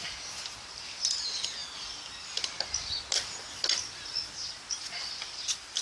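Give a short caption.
Irregular clicks and taps of a hand screwdriver turning a screw into a plastic socket plate against a motorhome's side wall, about a dozen in all.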